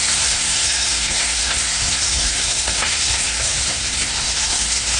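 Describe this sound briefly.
Pork belly slices sizzling steadily on a hot ridged cast-iron grill pan, with light clicks now and then as metal tongs lay down and move the slices.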